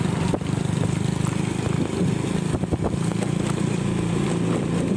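Motorcycle engine running steadily while riding along a dirt road, with a few short knocks from the bumps.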